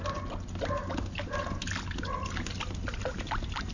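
An animal, likely a dog, calling in a run of short, evenly spaced yaps about every two-thirds of a second. The yaps stop about two seconds in and give way to a patter of small sharp crackles and ticks.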